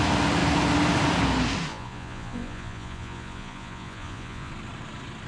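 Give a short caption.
Four-wheel-drive ute's engine revving under load as it climbs a rutted dirt track.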